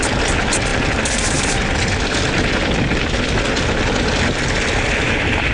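Wind buffeting the microphone while riding a mountain bike on a trail: a loud, steady rumble, with a few short rattles and clicks in the first two seconds.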